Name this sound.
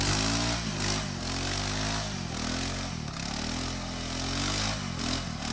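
ATV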